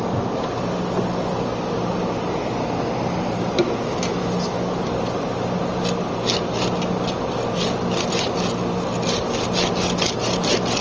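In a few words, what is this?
hand saw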